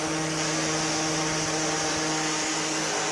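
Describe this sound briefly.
Angle grinder with a diamond core bit running steadily at constant pitch, grinding a tap hole through a granite countertop with water cooling the cut.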